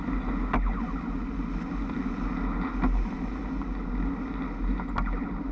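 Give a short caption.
Trolleybus running under overhead wires, heard from the roof: a steady rumble of travel and wind on the microphone, with many sharp clicks and knocks as the trolley pole shoes slide along the wires and over their hangers.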